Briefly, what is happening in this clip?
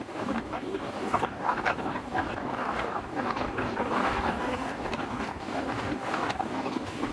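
Passenger train running on the track, heard from an open coach doorway: a steady rumble with a running clatter of small clicks and rattles from the wheels and coach.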